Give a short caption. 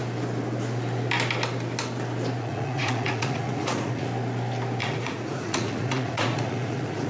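Light, irregular metal clicks and ticks of a small screwdriver turning screws out of a laptop's screen bracket, over a steady low hum.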